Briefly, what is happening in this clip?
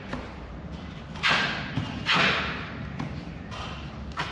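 Steel putty knife scraping and spreading joint compound on plasterboard, in about eight short, separate scraping strokes with pauses between.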